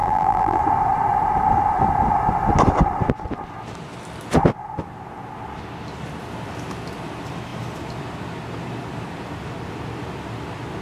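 Knocks of a wooden box with a plexiglass front being handled and set down, the loudest about four and a half seconds in, over a steady mechanical hum that cuts off about three seconds in, leaving low room noise.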